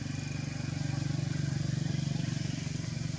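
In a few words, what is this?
engine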